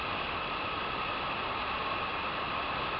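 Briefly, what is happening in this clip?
Waterfall and stream water rushing and splashing over rocks: one even, unbroken noise.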